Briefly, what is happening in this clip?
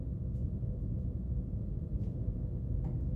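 Steady low hum and background noise of the recording.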